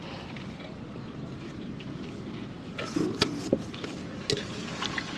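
Metal kitchen vessels knocking and clinking together as they are handled: a few sharp knocks in the second half, over steady background noise.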